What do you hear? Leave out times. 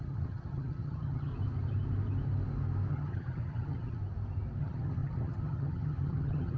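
Wind buffeting the camera microphone.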